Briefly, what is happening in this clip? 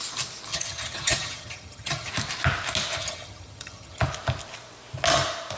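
Kitchen shears cutting the backbone out of a raw whole chicken: irregular snips and crunching cracks of the blades closing through bone, a few of them sharply louder than the rest.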